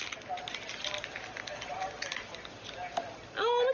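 Light handling noise of a tiny fragrance sample package being opened by hand: scattered soft clicks, taps and rustles as the small bottle is taken out.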